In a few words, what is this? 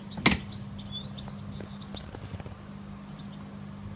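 door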